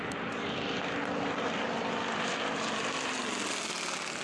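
Propeller aircraft flying low overhead, its piston engine's drone dropping in pitch about four seconds in as it passes. A few sharp cracks sound in the first second and a half.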